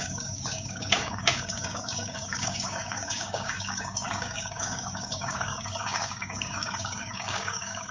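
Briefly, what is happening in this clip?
Coconut-milk stew with squash and crab simmering in a pan, a steady bubbling with many small pops.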